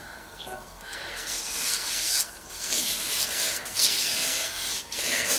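A nitrile-gloved hand rubs and presses on the back of a stretched canvas in several soft strokes, pushing the canvas down into wet acrylic paint to spread it.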